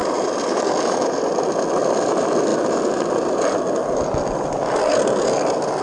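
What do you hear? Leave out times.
Skateboard wheels rolling over asphalt: a steady, gritty rumble with a few short knocks over bumps in the road.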